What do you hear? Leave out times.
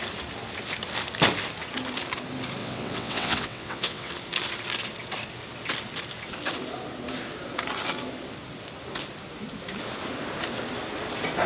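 Food-stall handling sounds: metal tongs clicking and clattering and paper rustling as fried croquettes are picked up and piled on paper-lined trays.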